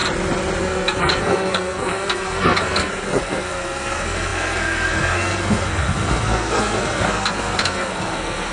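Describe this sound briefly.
Jeep Gladiator rock crawling: its engine running steadily at low revs as it creeps over boulders.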